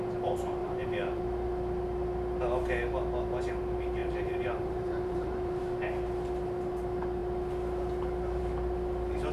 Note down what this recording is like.
from Zhongzhou Station to Luzhu Station, Trains traveling, Train crossing, Train broadcast message, Sony ECM-MS907, Sony Hi-MD MZ-RH1